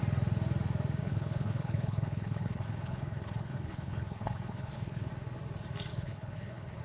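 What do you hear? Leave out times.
The engine of a passing vehicle runs low and steady, fading gradually into the distance. A few faint crackles of dry leaves sound through it.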